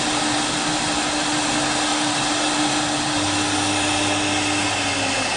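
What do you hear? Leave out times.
HG-1325 wood CNC router's high-speed spindle running after the program is started, a steady high whine over a rushing hiss.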